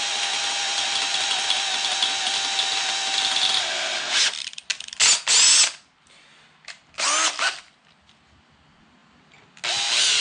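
Makita 18V cordless drill slowly drilling a small pilot hole into a stripped stainless steel screw. The motor runs steadily for about four seconds, then is worked in several short trigger bursts that spin up and wind down, pauses, and runs steadily again near the end.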